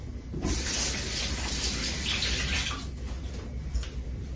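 Water running from a faucet as a steady hiss that starts about half a second in and eases off about three seconds in.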